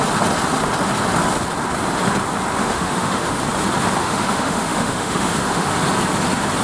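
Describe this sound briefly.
Steady rushing noise of a Toyota 4Runner driving on a rain-soaked road through a thunderstorm: tyre spray, rain and wind noise heard from inside the truck.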